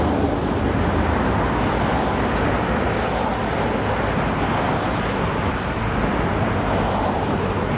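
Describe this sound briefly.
EMD GP38-2 diesel locomotive's 16-cylinder two-stroke engine running under light load as the locomotive creeps forward coupled to covered hoppers.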